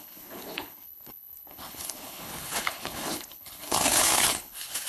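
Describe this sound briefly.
Fabric panel of a Puluz portable photo light box rustling and crinkling as it is handled.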